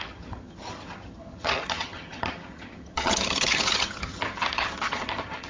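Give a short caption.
A deck of tarot cards being shuffled by hand: the cards rustle and slap together in bursts.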